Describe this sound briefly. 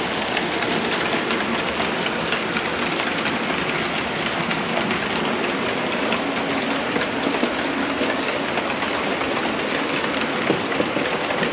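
Model railway trains running over the layout's track: a steady rolling rattle of small metal wheels on the rails and pointwork, with a faint hum underneath at times.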